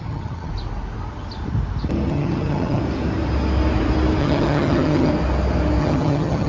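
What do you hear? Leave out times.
Street traffic: a steady low rumble of passing vehicles, with a faint engine hum.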